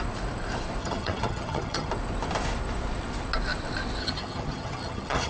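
A few light, scattered clicks and ticks from handling inside an open PC case, over a low steady hum. The loudest click comes near the end.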